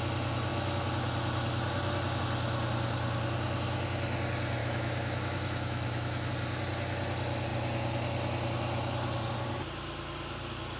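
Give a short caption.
Porsche 911 3.2 Carrera air-cooled flat-six starting for the first time on newly fitted fuel injectors.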